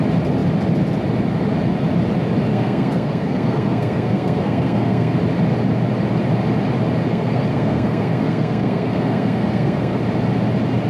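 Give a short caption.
Tohoku Shinkansen train heard from inside the passenger cabin while running at high speed: a steady low rumble of running noise that holds even throughout.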